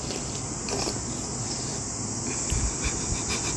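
A steady high-pitched hiss, with a few faint soft clicks and sips as a child eats soup with a ceramic spoon from a ceramic bowl.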